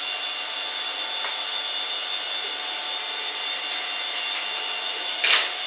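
Steady, even hissing rush with a few faint high tones, from a powder flame-spray metallizing gun spraying metal onto a motorcycle crankshaft journal turning in a lathe.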